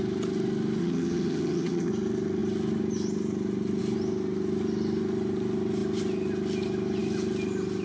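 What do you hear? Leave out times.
A steady low motor drone.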